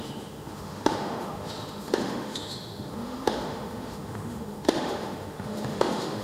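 Tennis rally: racket strikes on the ball and ball bounces on the court, a string of sharp hits a little over a second apart.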